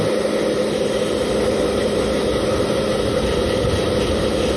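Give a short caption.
Steady rushing noise with a faint low hum.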